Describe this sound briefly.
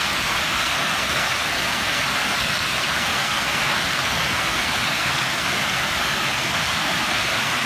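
Steady rush of water from a small creek cascading over bare rock ledges.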